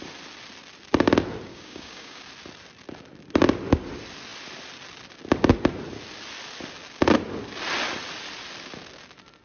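Fan-shaped firework cake firing, with four volleys of sharp bangs about two seconds apart. Each volley is followed by a fading crackle, and the sound dies away near the end.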